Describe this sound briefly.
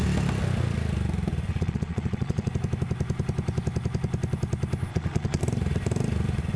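A Yamaha Mio Soulty scooter's single-cylinder four-stroke engine running through a Chicken Pipe V5 aftermarket exhaust with no silencer, very loud.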